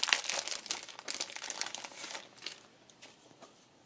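Clear cellophane packaging crinkling as hands open the sleeve and slide printed paper out of it. It is dense for about the first two and a half seconds, then dies away to a few light ticks.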